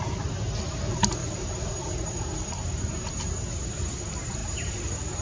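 Steady, high-pitched buzz of insects such as cicadas or crickets, over a constant low rumble, with two sharp clicks, one just after the start and one about a second in.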